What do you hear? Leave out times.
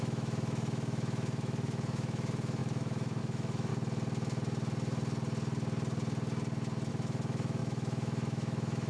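Riding lawn tractor's 18-horsepower twin-cylinder engine running steadily at a constant speed.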